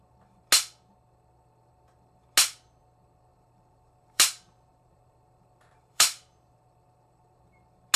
Sound effects > Objects / House appliances
TOONImpt-Blue Snowball Microphone, CU Slapstick, Slap, Human Slap, Whip, Real Nicholas Judy TDC
A slapstick slap. Use for real human slap or whip.